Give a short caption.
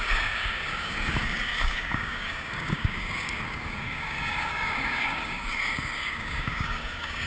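Skis sliding and scraping over packed groomed snow, a steady hiss with a few faint clicks.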